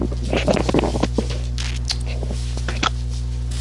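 Steady low hum with a few short clicks and soft noises: a cluster about a second in and one sharp click about three seconds in.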